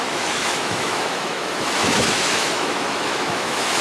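Sea water rushing and splashing along the hull of a large ferry under way, surging louder twice, with wind over the deck.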